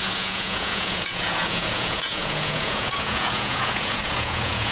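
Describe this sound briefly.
Egg-and-cheese patties for pizza toast sizzling on a hot flat-top griddle, with sharp clicks and scrapes of a metal spatula on the griddle plate as they are turned.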